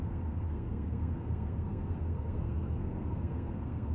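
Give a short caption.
Transit bus cabin noise while driving: a steady engine and road rumble with a thin, steady high whine.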